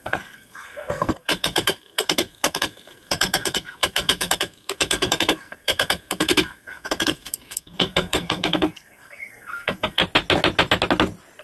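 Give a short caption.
Carving chisel cutting into a wooden relief panel.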